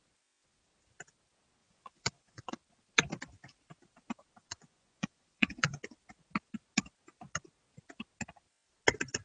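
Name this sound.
clicking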